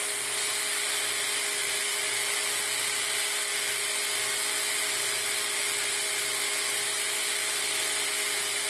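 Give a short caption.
Belt grinder running with a steel push dagger blade held against the abrasive belt: a steady grinding hiss as the blade's bevel is ground, over the machine's steady hum.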